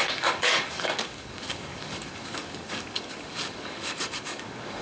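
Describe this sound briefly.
Hands working at a glued wood repair.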